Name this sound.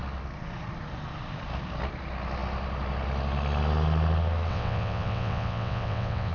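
tractor engine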